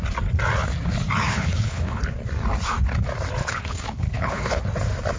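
A German Shepherd-type dog panting and making vocal noises as it jumps and tugs at a bite toy, with scattered short clicks over a steady low rumble.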